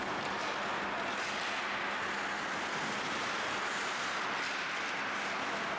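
Steady, loud hiss-like din of an ice hockey rink during play, with no single event standing out.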